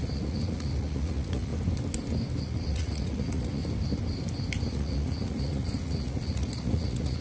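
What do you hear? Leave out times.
Wood fire of split kindling sticks burning.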